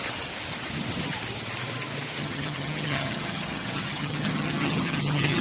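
Steady rushing of a shallow, rocky river. About four seconds in, a louder low drone with a clear pitch joins it.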